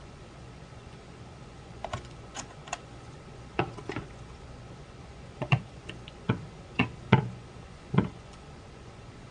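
Wooden chopsticks clicking and tapping against bowls as battered chicken pieces are picked up, dipped and laid in the air fryer basket: about ten light, irregular clicks, starting about two seconds in, with a faint steady hum underneath.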